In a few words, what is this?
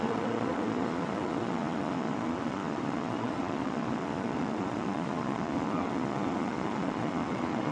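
siren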